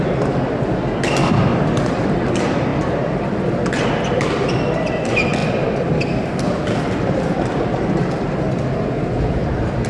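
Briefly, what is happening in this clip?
Badminton rackets hitting shuttlecocks: sharp, irregularly spaced smacks, some close and some from other courts, in a large gym hall.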